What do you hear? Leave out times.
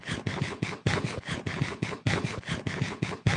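Fast, continuous crunching and smacking of a mouth biting kernels off a corn cob close to the microphone.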